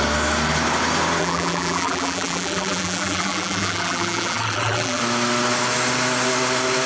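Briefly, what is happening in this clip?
Two-stroke motorized-bicycle engine doing a full pull on an inertia dyno: under load as it spins up the heavy flywheel.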